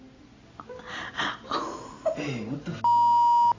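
A man groaning and mumbling as he wakes, then a steady high-pitched censor bleep lasting under a second, laid over a swear word; the bleep is the loudest sound.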